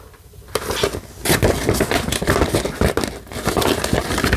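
Paper art sleeve crinkling and rustling against a plastic disc keep case as the case is handled, with sharp plastic clicks throughout after a brief quiet start.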